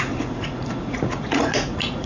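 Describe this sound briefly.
A person chewing a mouthful of food, with irregular wet smacks and short clicks.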